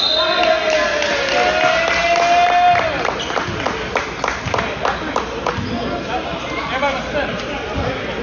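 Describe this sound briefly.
Indoor basketball game on a hardwood court: a ball dribbled in quick runs of bounces, sneakers squeaking, and players shouting, all echoing in a large gym.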